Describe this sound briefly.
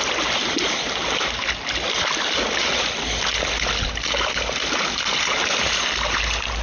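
Water splashing in the shallows as a hooked salmon is beached on a gravel river bank, with scattered sharp clicks.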